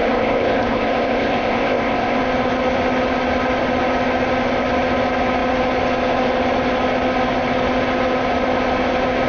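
Solder fume extractor fan running: a steady whir with a constant low hum.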